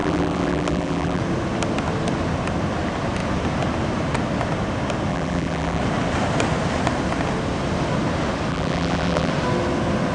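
Steady rush of breaking ocean surf mixed with wind buffeting the camera microphone, with a few faint clicks.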